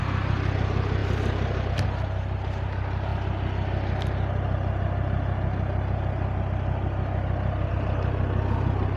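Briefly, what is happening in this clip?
Off-road 4x4's engine running as it tries to drive out of a mud bog, its front tyres spinning in the mud.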